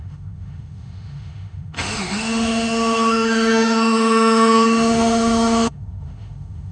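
Hand-held immersion blender running inside a hollowed pineapple, blending the fruit's flesh. The motor starts about two seconds in with a brief wavering pitch, runs as a steady whine for about four seconds, then cuts off suddenly.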